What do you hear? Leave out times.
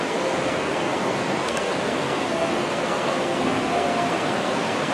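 A river in flood pouring over a low dam, a steady rushing of whitewater without a break.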